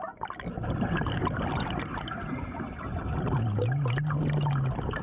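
Underwater bubbling and gurgling of a diver's exhaled air from the regulator, with many small crackles. A low wavering hum comes in for about a second and a half, past the middle.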